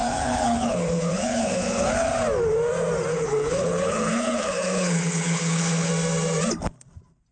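FPV quadcopter's brushless motors (KO Demon Seed 2208 2550KV) and propellers whining. The pitch swoops up and down with the throttle, with a low rumble underneath. The sound cuts off abruptly about six and a half seconds in, with a brief knock, as the quad comes down in the grass.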